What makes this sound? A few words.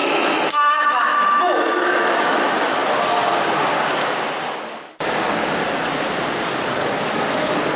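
water noise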